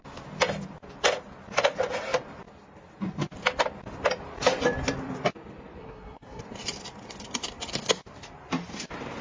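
Close-up kitchen handling sounds: a string of sharp clicks, taps and clinks as glass jars, lids, containers and a cup storage box are handled and set down on a stone counter, in quick clusters separated by short pauses.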